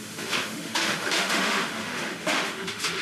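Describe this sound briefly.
Tableware clattering.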